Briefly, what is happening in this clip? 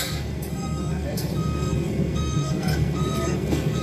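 A heavy vehicle's reversing alarm beeping in a steady on-off rhythm over the continuous rumble of its running engine. Occasional sharp knocks sound through it.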